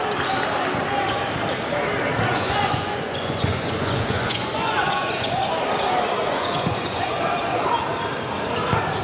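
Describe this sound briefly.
Gymnasium sound during a basketball game: many voices from players and spectators echoing in the hall, with the thumps of a basketball bouncing on the hardwood court.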